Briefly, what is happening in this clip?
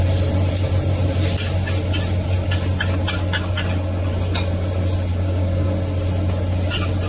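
Rice vermicelli and bean sprouts sizzling in a hot wok while a metal spatula stirs, scrapes and clanks against the pan.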